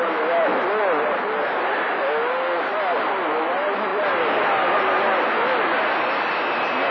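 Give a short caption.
CB radio receiving distant channel 28 skip, long-range signals that fade and blur.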